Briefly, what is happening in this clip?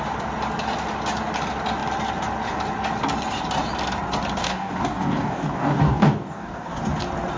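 Crawler bulldozer's diesel engine running under load as the machine climbs steel ramps onto a lowboy trailer, with loud clanks and knocks from the tracks and ramps at irregular intervals.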